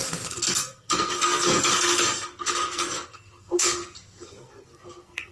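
Budgerigar pecking and rummaging in a plastic bowl of seed: rattling, clicky rustles in several runs over the first three seconds, then a few sharp separate clicks near the end.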